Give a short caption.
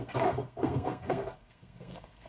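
Handling noise from packaged clear stamps being fetched and sorted.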